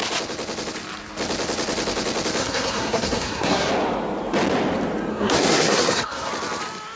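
Machine gun firing long, rapid bursts of shots, loudest about five and a half seconds in, then dying away near the end.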